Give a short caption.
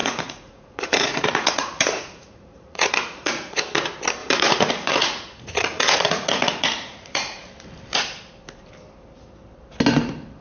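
Crisp crust of a baguette crackling and crunching in a series of short bursts as it is handled and scraped with a green plastic stick.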